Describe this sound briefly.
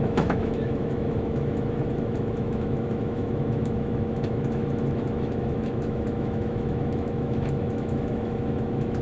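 Electric train running at steady speed, heard from inside the carriage.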